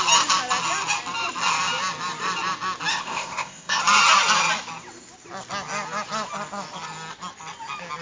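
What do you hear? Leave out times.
A flock of white domestic geese honking over and over in a fast, overlapping chatter of short calls that rise and fall in pitch, with a few brief lulls.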